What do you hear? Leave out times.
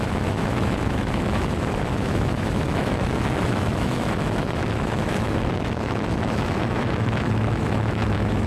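Walkera QR X350 Pro quadcopter's brushless motors and propellers running steadily in flight, heard close up from the drone's own frame, their hum shifting slightly in pitch as the motors change speed, with wind rushing over the microphone.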